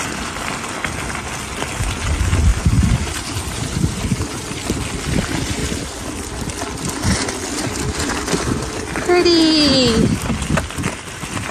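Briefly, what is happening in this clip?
Bicycle tyres rolling and crunching over wet gravel.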